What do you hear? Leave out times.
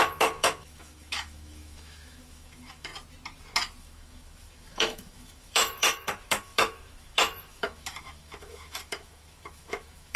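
Hammer tapping a screwdriver to drive the small key out of the keyway in a lawnmower engine's crankshaft: sharp metallic taps in three bursts.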